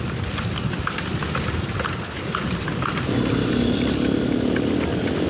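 A horse's hooves clip-clopping on a paved road as irregular sharp clacks, likely a kalesa horse. About halfway in, the steady hum of a motorcycle or tricycle engine rises underneath.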